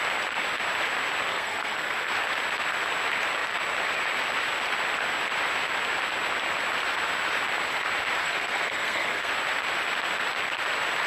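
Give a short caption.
Steady rain pattering on leaves and ground, with scattered single drops ticking sharply, and a thin steady high tone beneath it.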